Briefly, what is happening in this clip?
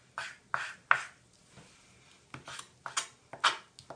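Kitchen knife chopping a firm shower jelly on a wooden cutting board.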